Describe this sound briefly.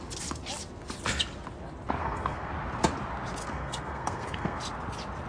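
Tennis ball being hit by racquets and bouncing on a hard court in a doubles rally: a string of sharp pocks.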